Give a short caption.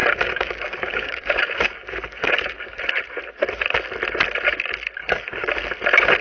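Mountain bike descending a rough dirt forest trail: a steady rush of rolling noise and wind, broken by many sharp knocks and rattles as the bike hits roots and rocks.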